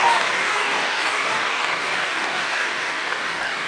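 A large crowd applauding, the clapping slowly dying away.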